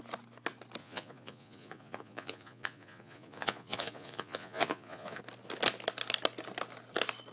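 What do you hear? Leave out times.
Boxed collectible figure's packaging being handled and opened by hand, crinkling and rustling in scattered crackles.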